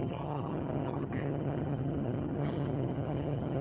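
Rushing air buffeting the microphone as the jumper falls and swings on the canyon swing rope, a steady low rush. Faint short cries come through it in the first second or so.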